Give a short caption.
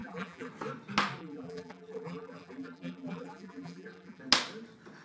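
Two dogs, a Corgi/Spaniel mix and a Nova Scotia Duck Tolling Retriever, playing rough together and making small vocal sounds throughout. There are three sharp, loud yelps.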